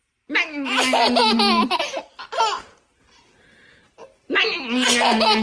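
A toddler laughing heartily in two bouts, with a short quiet pause between them.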